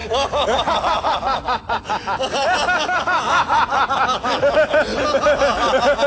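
Several men laughing hard together in long, rhythmic runs of ha-ha laughter.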